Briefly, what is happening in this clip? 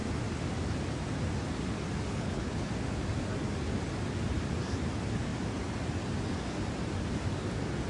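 Steady wind rushing over a phone's microphone, an even roar heaviest in the low end, with no breaks.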